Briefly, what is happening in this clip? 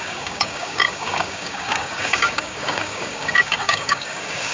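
Close-up eating sounds.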